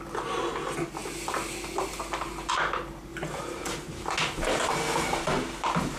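Scattered clicks and scrapes of a plastic spoon working in plastic sundae cups, with sharper knocks near the end as a wooden chair is moved and someone gets up from the table.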